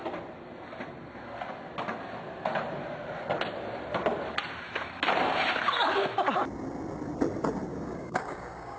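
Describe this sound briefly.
Skateboard wheels rolling on concrete, with scattered sharp clacks and knocks of the board.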